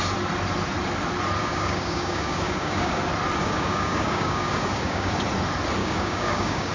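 Automatic band-saw toilet paper roll cutting machine running: a steady mechanical drone with a faint high whine that comes and goes, as rolls are fed along the belt conveyor.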